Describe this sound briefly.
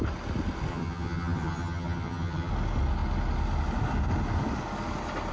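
Mustang 550z 5.5-ton mini excavator's diesel engine running steadily under work as the machine moves its arm and tracks.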